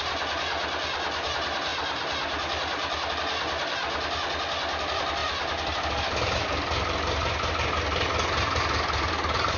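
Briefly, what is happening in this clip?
David Brown 996 tractor's diesel engine running on its first start after new piston rings were fitted, puffing through the upright exhaust stack.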